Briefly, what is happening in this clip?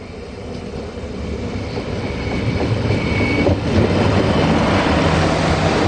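Siemens Desiro VT642 diesel multiple unit approaching and passing close by.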